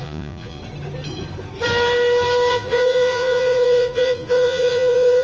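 Whistle of the Missouri, a Western River Railroad steam locomotive, blowing one long steady note starting about one and a half seconds in. It dips briefly once and breaks off for a moment once before sounding on for nearly five seconds.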